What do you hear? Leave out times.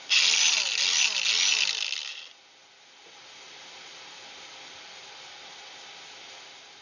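Home-made cordless angle grinder's 12-volt 775 DC motor pulsed on in three quick bursts.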